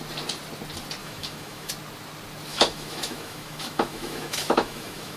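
Pen writing on paper on a small table: soft, irregularly spaced ticks and scratches, about nine in all, some close together.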